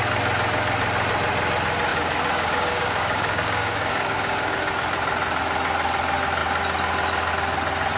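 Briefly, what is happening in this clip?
Fordson Dexta tractor engine running at a low, steady speed as the tractor is driven slowly.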